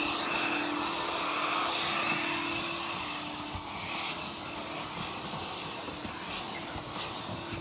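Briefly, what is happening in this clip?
Car wash vacuum sucking through its hose inside a car while cleaning the floor: a steady hum, with a few sharp knocks of the nozzle against the car.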